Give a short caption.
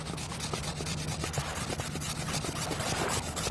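A wooden stick rubbed fast and hard back and forth against wood, a continuous rasping scrape made of rapid strokes, as in making fire by friction. A steady low hum runs underneath.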